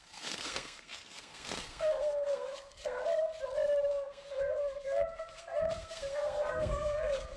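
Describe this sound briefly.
A pack of beagles baying in chorus as they run a rabbit's trail, the dogs in full cry.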